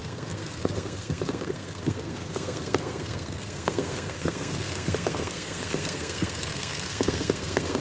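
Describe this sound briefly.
Black Cat 'Cat Fight' ground fountain firework spraying sparks with a steady hiss and rapid crackling pops.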